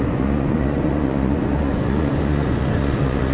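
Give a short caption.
Takeuchi excavator's diesel engine running steadily under load as it digs out riprap and muddy sediment and swings to load a dump truck, with knocks and clatter of rock in the bucket and truck bed.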